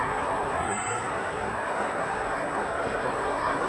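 Jet engines of an Airbus A320-family airliner on the runway, heard at a distance as a steady rushing noise, with wind buffeting the microphone. A single sharp click comes just after the start, and faint bird chirps sound in the background.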